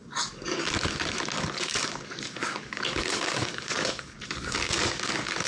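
A crinkly plastic snack bag crackling in several bursts as it is picked up and handled.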